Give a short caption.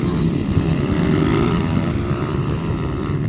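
Several pit bikes racing around a dirt motocross track, their small engines running hard and revving.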